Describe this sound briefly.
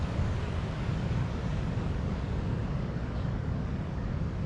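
River water pouring steadily over a concrete causeway crossing, a continuous rushing with a strong low rumble.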